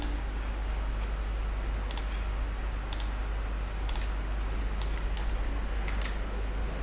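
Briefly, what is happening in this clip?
Scattered faint clicks of a computer mouse and keys.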